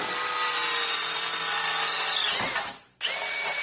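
Power drill turning a 1 3/8-inch hole saw through a rubberwood butcher block countertop, with a steady motor whine under the cutting. It stops about three seconds in and starts again a moment later.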